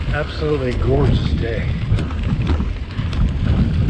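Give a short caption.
Mountain bike ridden over a dirt singletrack: steady low wind rumble on the microphone with frequent rattles and clicks from the bike and its tyres on the trail.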